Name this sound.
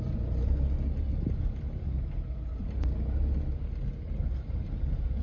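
car interior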